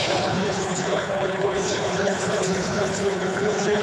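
Steady, low background sound of a largely empty athletics stadium, with a brief swoosh at the very start.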